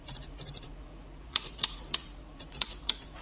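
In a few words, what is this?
cooling fan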